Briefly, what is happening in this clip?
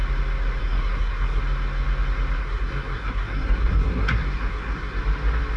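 Vehicle engine idling steadily.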